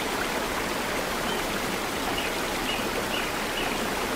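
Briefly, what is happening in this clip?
A steady, even rushing hiss with faint, short high chirps coming in small clusters now and then.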